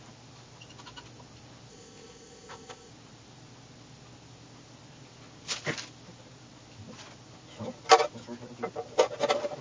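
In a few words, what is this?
hard drive enclosure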